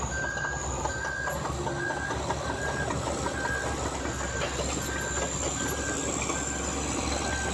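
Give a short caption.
Large crawler bulldozer running and moving on its tracks.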